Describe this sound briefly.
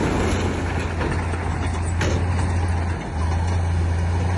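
Heavy diesel earthmoving machinery running steadily with a deep drone that dips briefly a few times.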